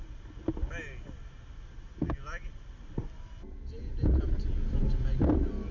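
Low rumble of wind on the camera microphone during a chair lift ride, loudest in the second half, with short bursts of indistinct voices.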